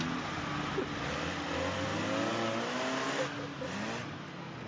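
Suzuki Samurai's engine revving hard under load as the 4x4 climbs loose sand, its pitch rising and falling repeatedly.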